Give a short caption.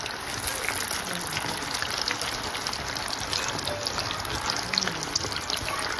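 Skin-on hand-cut potato chips deep-frying in hot oil in a pan.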